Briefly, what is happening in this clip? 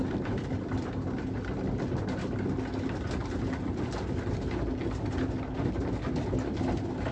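A flock of racing pigeon cocks cooing continuously, with scattered light taps as they peck at the floor.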